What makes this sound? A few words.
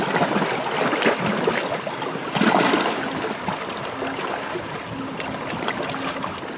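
water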